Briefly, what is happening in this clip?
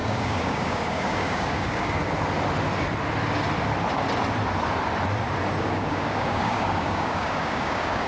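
City street traffic: cars driving past at an intersection, a steady wash of road noise.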